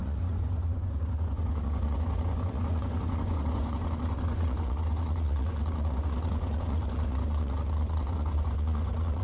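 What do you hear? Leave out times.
A Sanger V-drive hot boat's 468 cubic-inch big-block Chevy V8 running steadily under way.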